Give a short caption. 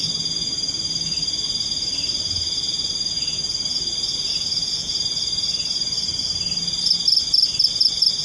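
A night chorus of crickets and other insects.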